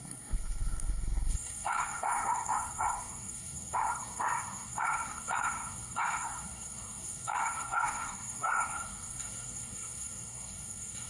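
Toy poodle puppy barking at a cow: about thirteen short, high yaps in three bursts. Near the start there is a second of low rumble on the microphone.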